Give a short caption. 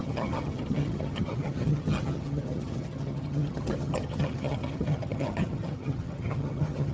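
Dog panting as it jumps and snaps at bubbles, with scattered short sharp clicks.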